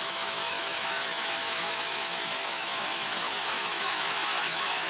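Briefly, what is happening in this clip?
Geepas drum vacuum cleaner running, a steady even rush of suction air with a thin high whine over it, as its floor brush is pushed across the floor.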